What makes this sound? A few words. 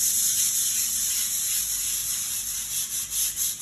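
scrub brush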